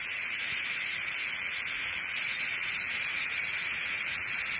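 Steam jetting from the pressure-release valve of a Nesco Carry Canner electric pressure cooker: a loud, steady hiss as the cooking pressure is quick-released.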